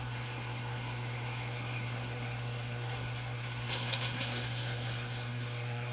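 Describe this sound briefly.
Steady low hum from a running kitchen appliance.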